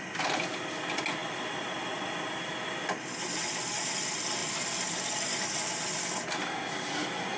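Grundig 2x4 Super Video 2000 video recorder's tape mechanism worked from its front-panel buttons. A few sharp clicks come first, then about three seconds of motor whirring with a high whine that stops with a click, followed by one more click.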